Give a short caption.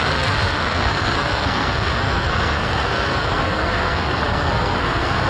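RS-25 liquid-hydrogen/liquid-oxygen rocket engine firing steadily in a hotfire test: a continuous, even rushing noise that does not change.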